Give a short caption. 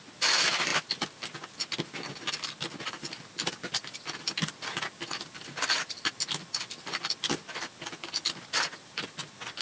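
Plastic Lego bricks clicking and snapping as they are picked up and pressed together by hand, in many small irregular clicks.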